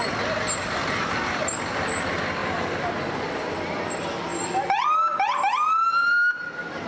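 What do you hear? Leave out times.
Emergency-vehicle siren giving short rising whoops.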